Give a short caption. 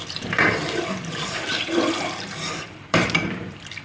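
Water pouring from a glass into a metal pot of mutton curry and being stirred into the thick gravy with a ladle, splashing and sloshing.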